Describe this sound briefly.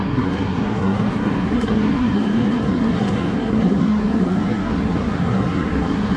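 Diesel engine of a heavy farm machine running steadily.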